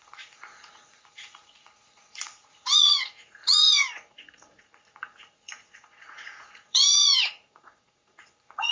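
Orange-and-white kitten meowing four times, short arching cries, two close together and then two more spaced a few seconds apart. The kitten is hungry and crying to be fed while another kitten takes its turn at the bottle.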